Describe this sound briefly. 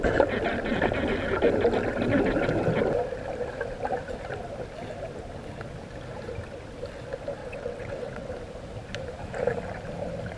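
Underwater water noise, muffled as heard by a camera held under the surface: a steady gurgling, bubbling wash.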